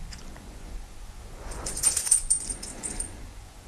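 Metal tags on a dog's collar jingling for about a second and a half, a little under two seconds in, with a couple of faint clicks before.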